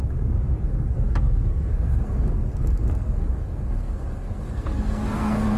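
Car driving on a sandy dirt road: a steady low rumble of engine and tyres, with a single short tick about one and a half seconds in. Near the end a hiss swells and a steady hum comes in.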